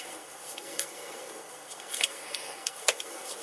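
A few faint clicks and handling noises from the plastic pump parts of a pressure solar shower as the pump head is fitted back onto its tube.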